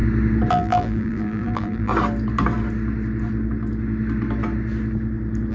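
A serving utensil clinking and scraping against cookware while meat sauce is spooned and spread over the lasagna layers. Two sharp clinks come about half a second in, then softer scrapes, over a steady low hum.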